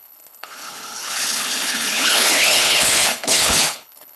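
Cordless drill-driver driving a Reisser Cutter screw into a softwood decking board. The motor whine starts about half a second in and climbs in pitch as the screw goes in, cuts out briefly near the end, and then a second short burst sets the screw.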